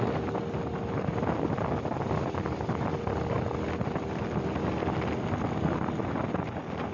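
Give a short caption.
Wind rushing over the microphone of a moving two-wheeler.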